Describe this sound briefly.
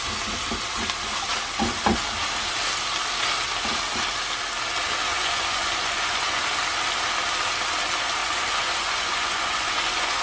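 Ground pork, onion and chilies sizzling steadily in a frying pan as they are stir-fried.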